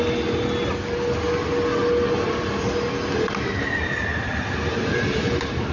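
Small electric motor of an RC model submarine whining at a steady pitch; after a sharp click about halfway in, a higher whine sets in and slowly falls in pitch, with another click near the end.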